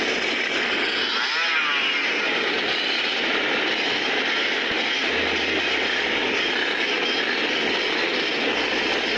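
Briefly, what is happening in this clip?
Many Yamaha RX King two-stroke motorcycles running together, their engines blending into a steady, dense buzz.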